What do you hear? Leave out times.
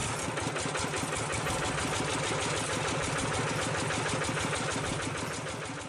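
Single-cylinder diesel engine of a Quick Zeva G3000 two-wheel hand tractor running steadily with a rapid, even knock.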